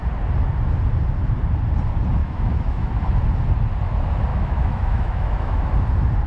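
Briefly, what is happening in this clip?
Steady low rumble of wind and road noise from a moving car.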